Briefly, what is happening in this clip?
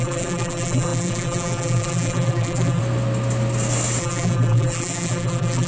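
ASRw-01 hot-air sample coffee roaster running with its fan on the third speed and its roasting cage turning: a steady motor hum under a thin constant tone.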